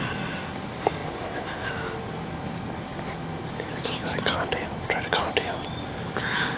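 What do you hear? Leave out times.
Hushed whispering between hunters, breathy and unvoiced, coming in short bursts.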